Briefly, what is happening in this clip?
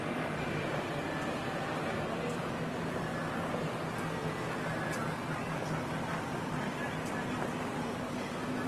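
Steady street traffic: cars moving slowly along a busy downtown street, with the voices of passers-by mixed in.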